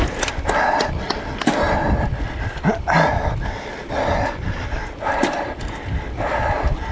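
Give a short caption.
Mountain bike ridden hard over rough ground: wind rumble on the action camera, with rattling knocks and clicks from the bike over bumps.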